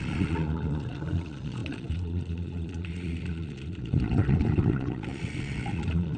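Scuba diver breathing through a regulator, heard underwater: about one-second hisses of inhalation every couple of seconds, alternating with low bubbling rumbles of exhaled air.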